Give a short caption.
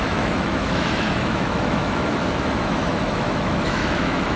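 Steady rumble and hiss of factory machinery running.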